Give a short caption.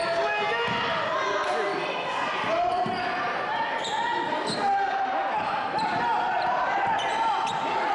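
Basketball game in a gymnasium: a basketball bouncing on the hardwood court under constant shouting and talking from players and spectators, echoing in the hall.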